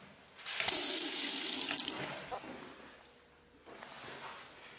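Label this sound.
sink faucet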